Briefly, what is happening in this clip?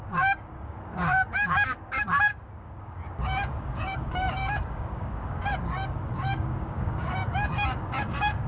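A flock of geese honking in flight: many short calls in quick clusters.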